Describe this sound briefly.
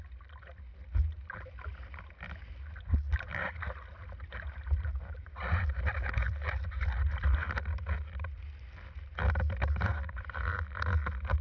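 Windsurfing rig on the water: wind buffeting the microphone and water rushing and slapping around the board and sail.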